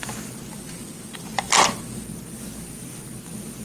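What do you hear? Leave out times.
Paper and cardboard packaging of an iPhone box being handled: faint scattered rustles and light taps.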